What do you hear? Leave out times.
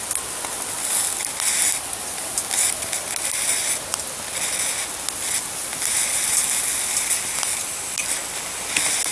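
Small wood fire of twigs crackling in a compact twig stove, with irregular sharp pops over a faint steady hiss.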